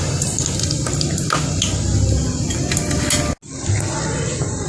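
Small wheat biscuits deep-frying in oil in a tiny pot: a steady sizzle with scattered sharp pops and clicks. The sound cuts out briefly about three and a half seconds in, then the sizzle goes on more quietly with one more click as a small metal spoon stirs the biscuits.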